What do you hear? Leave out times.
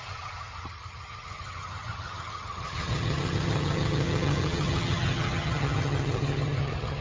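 John Deere 2955 tractor's six-cylinder diesel engine idling.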